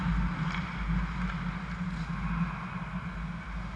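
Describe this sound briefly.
Ice hockey play: skates scraping on the ice and scattered sharp clacks of sticks and puck over a steady low hum, with occasional distant shouts.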